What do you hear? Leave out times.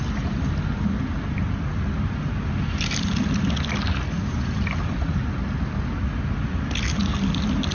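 Hydrafacial bubble pen sucking water and air off the skin.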